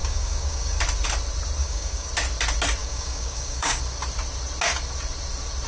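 Keys typed on a computer keyboard: a handful of separate key clicks spread out, the last and loudest about five seconds in, entering a DOS command.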